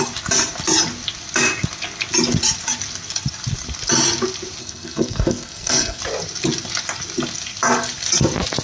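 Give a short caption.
Onion cubes sizzling in hot oil in a metal kadhai, stirred with a perforated metal skimmer that scrapes and clinks against the pan in irregular strokes over a steady frying hiss.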